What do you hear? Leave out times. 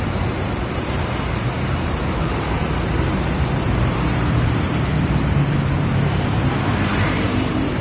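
Steady low mechanical rumble with a hiss of background noise, unchanging throughout.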